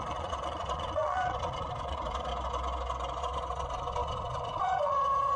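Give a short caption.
The sound decoder in an OO gauge model Class 33 diesel plays a steady diesel engine idle through the loco's small speaker.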